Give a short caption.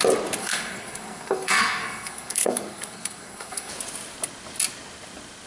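Aluminium cylinder head of a Toyota 2AZ-FE engine being lowered by hand onto the engine block.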